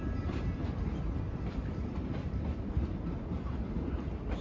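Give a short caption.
Vintage passenger train's steel wheels running on the rails, heard from an open car, with a steady rumble and a few sharp clacks over rail joints.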